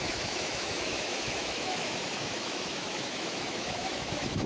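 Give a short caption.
Steady rushing of a river and waterfall, an even roar of water, with a few short low bumps.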